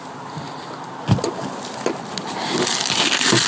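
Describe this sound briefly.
Fibrous coconut husk being ripped with teeth.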